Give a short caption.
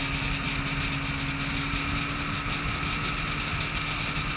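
Antique two-stroke outboard motors running steadily at speed, over a constant rush of water and wind.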